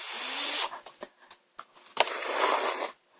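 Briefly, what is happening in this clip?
A person slurping instant cup noodles: one long slurp.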